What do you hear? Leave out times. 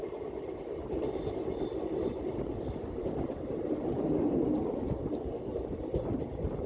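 Moving passenger train heard from its open doorway: continuous rumble and clatter of wheels on rails.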